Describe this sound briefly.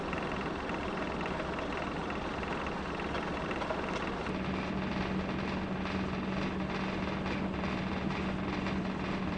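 Heritage diesel multiple unit running along the line: steady rumble of its underfloor diesel engine and wheels on the rails.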